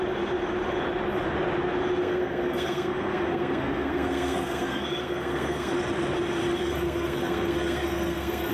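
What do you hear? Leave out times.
Freight train hauled by a VL11-series electric locomotive running past: a loud, continuous rumble of wagon wheels on the rails.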